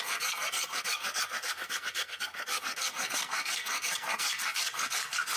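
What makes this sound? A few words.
hand plane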